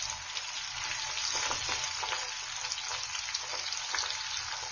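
Corn-flour-coated sweet corn kernels deep-frying in hot oil, sizzling steadily with scattered sharp pops and crackles as the kernels burst.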